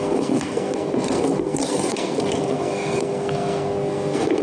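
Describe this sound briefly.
Clear plastic packaging crinkling and rustling as its cover and sticky tape are pulled off a boxed aquarium top-filter kit.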